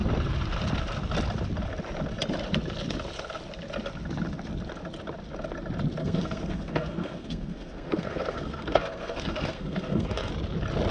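Mountain bike rolling along a dirt trail: tyres crunching over dirt and dry leaves, with the bike rattling and knocking over bumps and wind buffeting the microphone.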